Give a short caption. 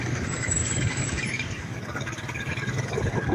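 Motorcycle engine running underneath the rider in slow city traffic, with other motorcycles and cars around; the engine drone is steady.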